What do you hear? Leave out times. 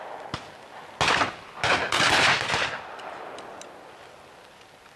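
Shotgun shots from several guns firing at clay targets.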